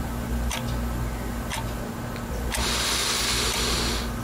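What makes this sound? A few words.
clock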